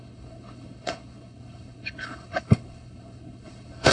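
Thick cardboard game cards being handled and swapped between the hands: a few faint clicks and rubs, then a louder brush of card near the end.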